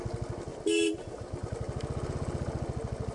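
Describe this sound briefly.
Royal Enfield Bullet's single-cylinder engine running with a steady, pulsing beat as the motorcycle rides.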